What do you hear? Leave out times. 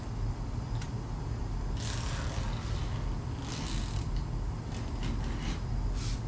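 Utility knife drawn along a wooden straight edge, slicing a corrugated plastic (Coroplast) sheet in scraping strokes, with knocks as the board and sheet shift.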